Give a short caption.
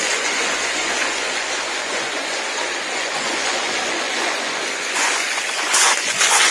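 Calm sea washing gently over a flat rocky shore, a soft steady wash.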